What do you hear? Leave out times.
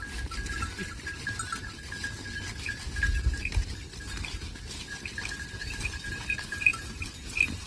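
A mixed flock of sheep and goats on the move, with bells on the animals clinking and ringing.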